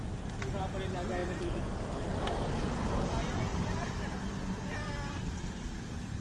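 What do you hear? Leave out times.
Wind rumbling on a bicycle-mounted camera microphone while riding, with passing road traffic and faint, scattered voices of other cyclists.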